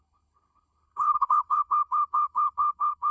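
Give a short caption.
Local-strain zebra dove (perkutut lokal) calling.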